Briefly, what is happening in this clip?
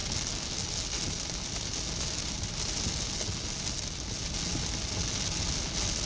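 Heavy rain pelting a car's windshield and roof, heard from inside the moving car: a steady hiss over the low rumble of the car driving.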